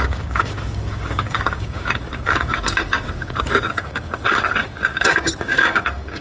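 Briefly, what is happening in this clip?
Hands fitting a new spin-on oil filter to a Toyota Corolla engine and turning it on by hand: scattered clicks, taps and knocks of metal and plastic.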